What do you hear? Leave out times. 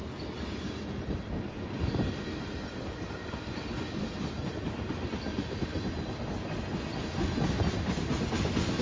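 Freight train rolling past.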